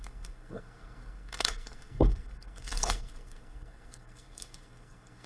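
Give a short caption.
Foil wrapper of a trading-card pack being torn open and crinkled by hand.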